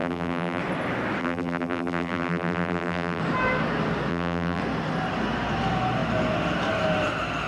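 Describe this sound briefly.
Translohr rubber-tyred guided tram running along the street and passing close by, its running noise growing louder as it comes near.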